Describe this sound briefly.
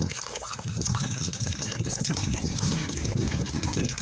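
Small garden fountain.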